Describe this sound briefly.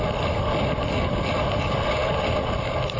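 Wind rushing over a GoPro camera's microphone on a bicycle ridden at speed, a loud, steady rumble.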